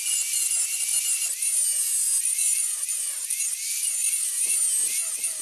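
Electric angle grinder running with an abrasive sanding disc, scouring rust off the steel wires and hub of a fan guard. Its high whine wavers up and down as the disc bears on the wires.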